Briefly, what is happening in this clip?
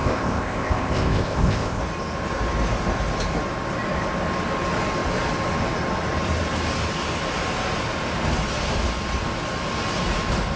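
Tatra T4D tram running on its rails, heard from inside the car.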